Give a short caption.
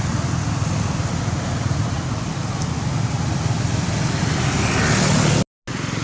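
Steady outdoor background noise with a low rumble, like distant road traffic.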